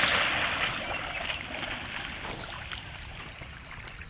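Water in a stone-lined well splashing and churning after a person jumps in: loudest at the start, then slowly dying away into lapping with scattered drips.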